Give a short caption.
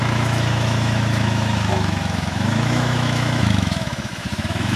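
Small motor scooter's engine running as it is ridden.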